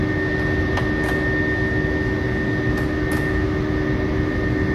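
Electric heat gun running: a steady fan whir with a constant hum, and a couple of faint clicks from the vinyl wrap film being handled.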